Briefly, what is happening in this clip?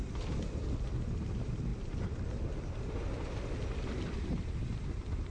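Wind buffeting a GoPro Hero 10's microphone as a steady low rumble, over the noise of a mountain bike rolling down a dirt trail.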